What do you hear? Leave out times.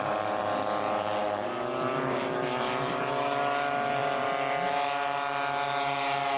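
Engines of scale radio-controlled model aircraft flying by, more than one at a time. Their propeller notes repeatedly rise and fall in pitch as the models pass.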